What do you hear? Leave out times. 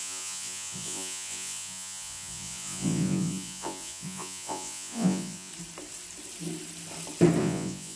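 Chopped ginger, garlic and chillies with ginger-garlic paste sizzling in hot oil in a non-stick pan, being sautéed until soft.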